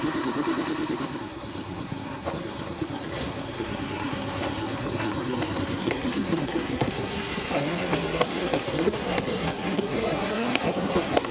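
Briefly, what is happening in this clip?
A red JR West 415-series 800 electric train pulls out and runs close past, its motors whining upward in pitch as it gathers speed and its wheels clattering over the rail joints.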